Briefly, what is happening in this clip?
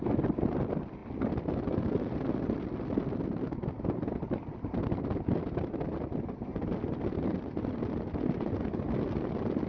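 Wind buffeting the microphone of a phone filming from a moving vehicle, mixed with the vehicle's running and road noise: a loud, steady rush.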